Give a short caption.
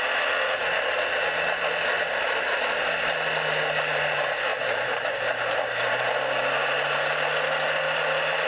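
Onboard sound of a dirt-track race car running hard around the oval, heard from inside the cockpit. A steady loud roar of engine, wind and rattle fills the cab, and the engine note rises as it accelerates and drops as it backs off, several times over.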